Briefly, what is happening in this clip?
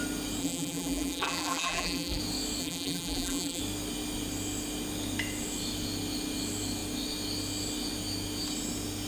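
Occasional light clinks and taps of hands and biscuits against glassware as coffee-dipped biscuits are laid into a glass dish.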